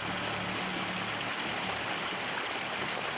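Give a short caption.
Steady rushing noise of rain and floodwater on waterlogged roads, with vehicles driving through the water.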